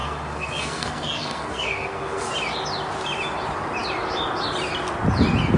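Small birds chirping over and over, with a steady background hiss. About four and a half seconds in, loud low rumbling noise on the microphone sets in and becomes the loudest sound.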